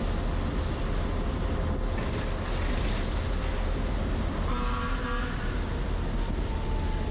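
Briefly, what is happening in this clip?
Steady running noise inside the cab of a moving Alsthom diesel-electric locomotive: the engine and the wheels on the rails.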